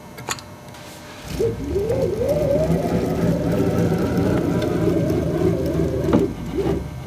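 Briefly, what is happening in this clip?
Ball screw of a CNC's Y axis turned by hand.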